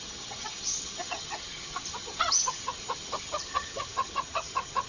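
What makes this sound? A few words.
chicken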